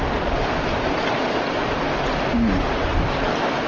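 Steady rush of a mountain river flowing over rocks, with a short low 'mmm' from a person chewing food about two and a half seconds in.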